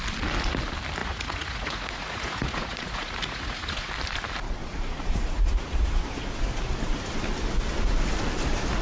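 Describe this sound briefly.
Steady rain falling on a hard surface.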